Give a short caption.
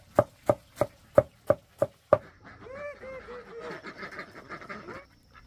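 Domestic fowl calling.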